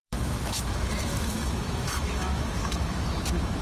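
Total silence for about a third of a second at a cut. Then steady outdoor background noise: a low rumble with a few faint clicks.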